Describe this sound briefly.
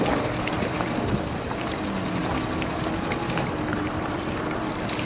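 Small outboard motor running steadily at trolling speed, with wind on the microphone.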